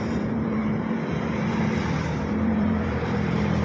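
Steady motor-vehicle engine hum with road traffic noise, swelling slightly about two and a half seconds in.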